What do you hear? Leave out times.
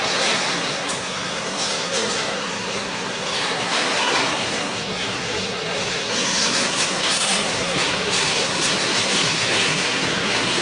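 Freight cars of a mixed manifest train rolling past close by: steel wheels clacking over rail joints over a steady rolling rumble.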